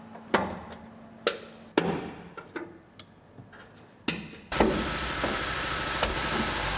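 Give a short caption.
Plastic push-in trim clips being squeezed and snapped into their holes in the truck body, a string of sharp, irregularly spaced clicks.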